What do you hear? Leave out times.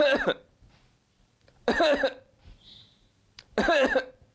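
A man coughing deliberately to demonstrate a cough in two paroxysms.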